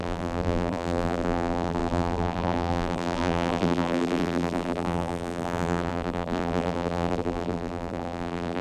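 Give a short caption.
Sea waves washing against rocks.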